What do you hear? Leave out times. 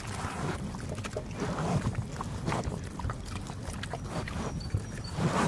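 Pigs grunting and snuffling as they feed: short, irregular grunts mixed with chewing clicks.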